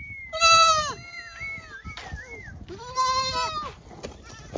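Goats and sheep in a penned flock bleating: two loud bleats, one about half a second in and another about three seconds in, each under a second long. A thin, wavering higher-pitched call runs faintly through the first half.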